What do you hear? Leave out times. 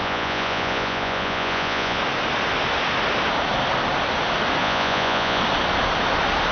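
Ocean surf washing over a rocky shore, a steady unbroken rush of noise, with wind buffeting the microphone.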